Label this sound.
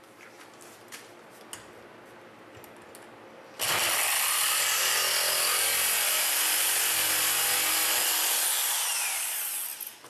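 jigsaw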